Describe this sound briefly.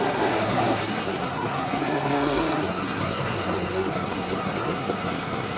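Yamaha XV 750 V-twin engine running while riding, with wind rushing over the microphone.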